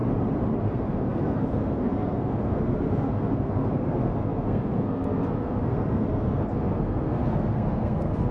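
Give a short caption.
Steady cabin noise of an Airbus A350-900 airliner in flight: an even, loud low roar of airflow and engines.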